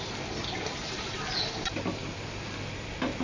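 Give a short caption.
Sliced onions and whole spices sizzling steadily in hot oil in a metal cooking pot as the onions brown.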